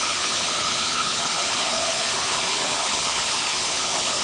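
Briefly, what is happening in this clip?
Handheld angle grinder with a cutting disc running loud and steady as it cuts through the edge of a marble floor slab, with a high grinding hiss.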